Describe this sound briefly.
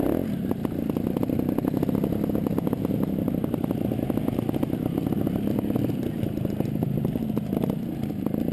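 Gas Gas TXT300 Raga two-stroke trials motorcycle engine running, its revs rising and falling over and over as the throttle is blipped, with clattering and scraping from the bike over rough ground.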